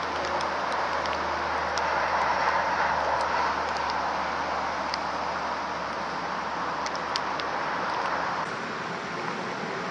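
1945 GMC DUKW amphibious truck's GMC 270 straight-six engine running as the truck drives slowly, with a low steady drone under a rushing mechanical noise. The drone drops away about eight and a half seconds in.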